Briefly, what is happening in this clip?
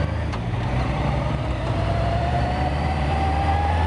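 Suzuki GSX-R motorcycle engine accelerating away, its note climbing steadily in pitch as the revs rise, over a heavy low rumble of wind on the microphone.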